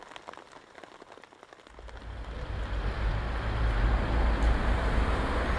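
Road traffic on a busy highway: a steady wash of passing vehicles with a deep low rumble. It swells in about two seconds in and holds, after a quiet start with faint scattered ticks.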